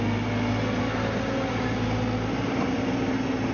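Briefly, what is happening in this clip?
Excavator-mounted forestry mulching head shredding brush and small branches. The machine drones steadily, its pitch sagging and recovering as the rotor takes load, with constant crackling and splintering of wood being chipped.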